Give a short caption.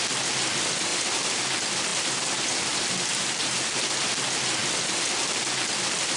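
Steady heavy rain falling, an even hiss of rain on surfaces.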